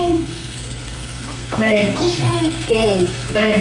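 Speech: voices talking, with a brief quieter lull about half a second in and more talking from about two seconds in.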